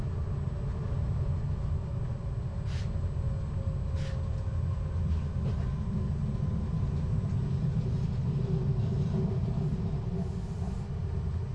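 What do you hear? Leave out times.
Z20500 double-deck electric train running on the track, heard from the front cab: a steady low rumble with a steady hum over it. Scattered sharp clicks and knocks come through.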